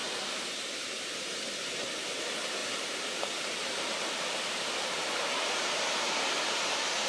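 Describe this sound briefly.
A tall waterfall plunging down a cliff face into a rocky pool, heard as a steady rush of falling water.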